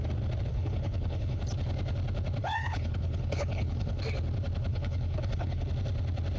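Side-by-side UTV engine idling, a loud, steady low rumble. A short rising whoop cuts through about three seconds in.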